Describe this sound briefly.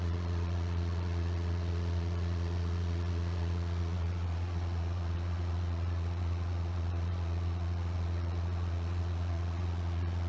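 Cessna 172's piston engine and propeller running steadily in cruise flight, heard inside the cabin as a loud, even low hum.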